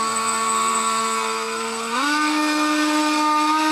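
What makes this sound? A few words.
RC plane motor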